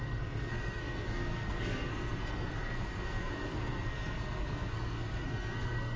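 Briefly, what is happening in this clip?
Volvo A40 articulated dump truck's 13-litre diesel engine running steadily as the truck drives, heard from inside the cab, with a faint steady high whine over the low engine drone.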